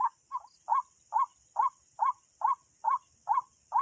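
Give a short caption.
White-breasted waterhen call lure.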